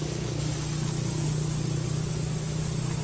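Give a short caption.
Steady low engine hum of an idling motor.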